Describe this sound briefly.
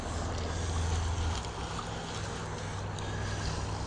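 Spinning reel being cranked steadily to reel in a hooked channel catfish.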